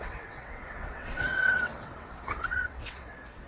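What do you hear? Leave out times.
Young kittens mewing: about six short, high-pitched mews scattered through.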